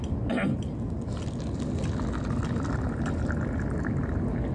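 Liquid pouring from a plastic vacuum flask into a paper cup, a thin steady stream that runs for about three seconds.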